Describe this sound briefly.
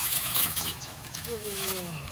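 Outdoor forest ambience.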